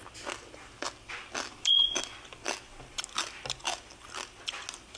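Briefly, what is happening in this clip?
A person chewing crunchy food close to the microphone.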